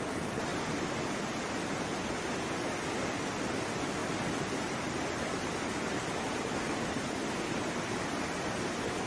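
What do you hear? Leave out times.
A steady, even rush of water noise with no rise and fall of separate breaking waves.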